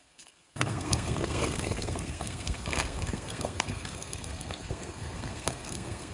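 A large pot of broth at a hard rolling boil over a wood fire, bubbling steadily with many sharp little pops, starting about half a second in after near silence.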